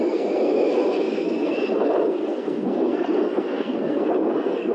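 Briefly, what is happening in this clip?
A-10 Thunderbolt II's twin turbofan engines going by with the landing gear down: a high whine that sags slightly in pitch as the jet passes.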